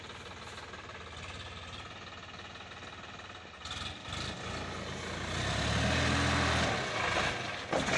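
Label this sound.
tractor engine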